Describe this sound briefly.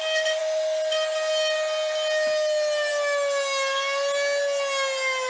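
Hand-held rotary tool with a small router bit, its motor whining loudly as it cuts plywood.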